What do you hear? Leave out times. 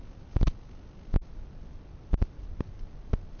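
Static hiss from an analog 5.8 GHz FPV video link's audio channel, broken by several loud, sharp pops at irregular intervals, typical of the radio signal crackling and briefly dropping out.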